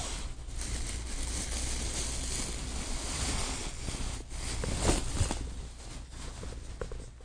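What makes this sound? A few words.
cardboard box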